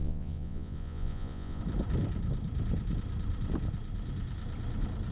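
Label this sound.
boat engine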